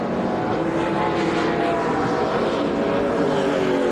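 Stock car V8 racing engines running on the track, their pitch drifting slowly up and down.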